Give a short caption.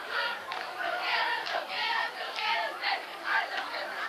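Football crowd yelling and cheering during a play: many voices overlapping, with long held shouts.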